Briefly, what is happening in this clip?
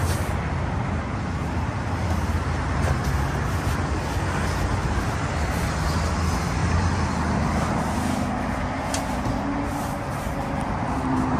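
Road traffic noise from passing cars: a steady low rumble.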